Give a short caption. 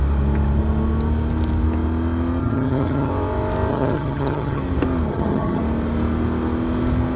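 Alfa Romeo GTV6's Busso V6 engine heard from inside the car on track, accelerating through the gears.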